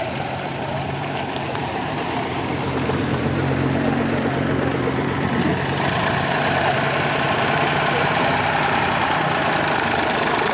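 Classic car engines running at low revs as the cars drive slowly past one after another. A steady engine hum fades about five and a half seconds in, and a more even engine rumble follows.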